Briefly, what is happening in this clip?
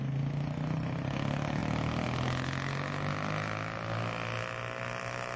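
Go-kart's Honda GX200 single-cylinder four-stroke engine, its pitch climbing and falling again and again as it is throttled up and let off.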